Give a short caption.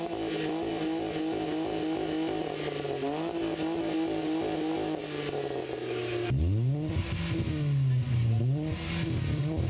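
Cars revving their engines one after another in a rev contest. First a smart fortwo held at steady high revs.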